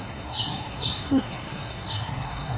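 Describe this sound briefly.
Insect chorus trilling steadily at a high pitch.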